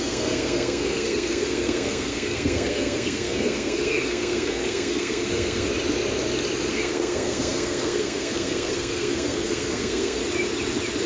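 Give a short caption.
Steady outdoor background noise, a low rushing sound with a faint steady hum under it and a few faint high chirps.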